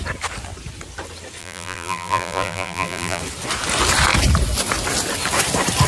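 Dogs panting, faint, with a run of brief sounds from about two seconds in and a single louder short sound about four seconds in.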